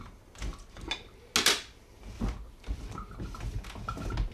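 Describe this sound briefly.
Hard plastic reverse osmosis filter housings being handled and knocked on the counter: scattered clicks and knocks.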